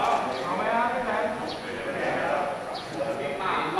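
People's voices talking and calling out, with a few faint short clicks.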